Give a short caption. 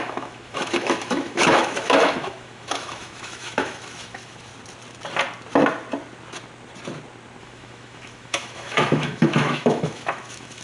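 Cardboard box and plastic pump parts being handled during unboxing: rustling, scraping and scattered knocks.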